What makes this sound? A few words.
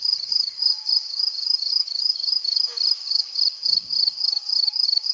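cricket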